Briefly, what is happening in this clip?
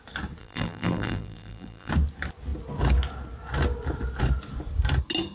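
Block of cheese rasped down a stainless steel box grater in repeated strokes.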